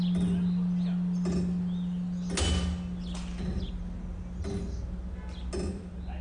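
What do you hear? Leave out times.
A low bell tone slowly dying away.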